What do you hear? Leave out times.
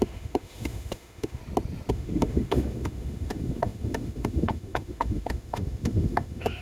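Wooden pestle pounding chili and garlic in a wooden mortar.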